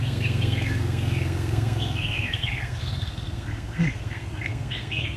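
Red-whiskered bulbuls singing, a steady run of short, quick warbled phrases, over a steady low hum.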